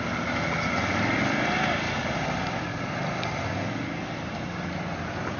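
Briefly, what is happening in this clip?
Quad bike engines running and revving up and down as the ATVs crawl over dirt mounds.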